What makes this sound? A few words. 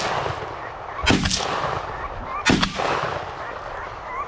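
shotgun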